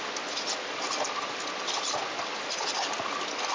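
A kitchen knife slicing skin off a raw chicken backbone on a wooden cutting board: faint, irregular scratching and scraping.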